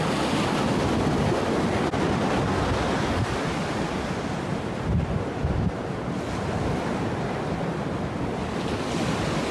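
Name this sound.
ocean waves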